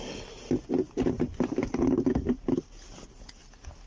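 Hands handling the device's coiled black power cable and picking at the tie that binds the coil: a quick run of rustles and small clicks, thinning out after about three seconds.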